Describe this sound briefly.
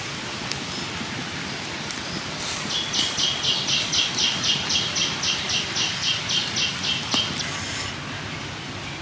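A wood fire under grilling fish, with a steady hiss and a few sharp crackles.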